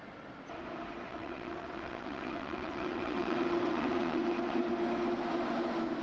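A pair of NSWR 46 class electric locomotives hauling a freight train past at close range. From about half a second in, the sound grows louder, with a steady electric hum over the rumble of the wheels on the rails.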